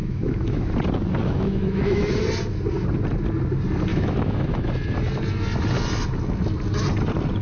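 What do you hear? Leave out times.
BMW E36 3 Series engine running hard, heard inside the cabin with road and wind noise.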